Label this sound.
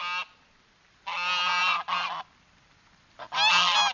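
goose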